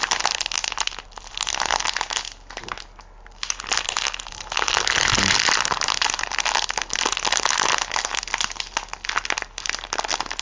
Bones crunch human bone 4
the sound of someone's bones getting chrunch